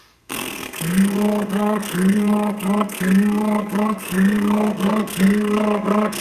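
Buzzing lips with no didgeridoo, making a steady drone pulsed into the repeating T-wa-ka didgeridoo rhythm, about two pulses a second. Starts about half a second in.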